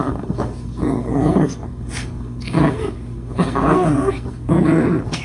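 Yorkshire terrier growling playfully in short, faint grumbles, about six in a row, each about half a second long.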